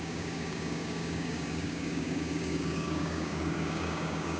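Steady background drone of a running motor or engine: a low hum with an even throb beneath it.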